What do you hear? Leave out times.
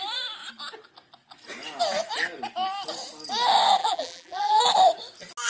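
A baby laughing hard in repeated bursts of giggles and high squeals.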